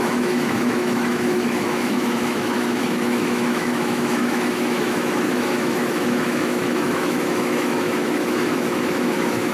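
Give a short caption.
Water flowing and splashing steadily down into a reef aquarium sump as the new-saltwater pump fills it, with a steady pump hum underneath; a noisy process.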